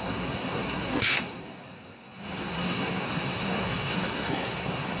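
A single sharp knock about a second in, then a steady low rumble that sets in about halfway through and carries on.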